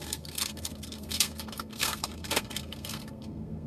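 Topps Chrome trading cards being flipped and slid against one another in the hand, a quick uneven run of light clicks and flicks that stops about three and a half seconds in. A steady low hum runs underneath.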